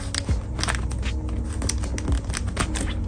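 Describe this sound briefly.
Clear plastic binder pocket pages crinkling, with many light irregular clicks and scrapes as photocards are slid in and out of the sleeves.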